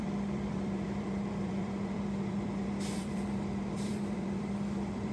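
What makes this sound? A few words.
garbage truck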